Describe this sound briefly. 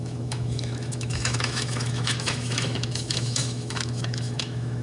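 A square of origami paper being folded and creased by hand into blintz folds: scattered rustles and short sharp crackles as the paper is turned and pressed flat, over a steady low hum.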